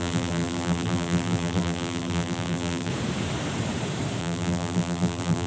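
Heavy surf breaking and washing up the shore, a steady rushing noise, with wind rumbling on the microphone.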